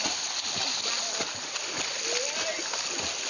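Swimmers splashing in a pool, with continuous irregular water splashes from kicking close by, and voices in the background.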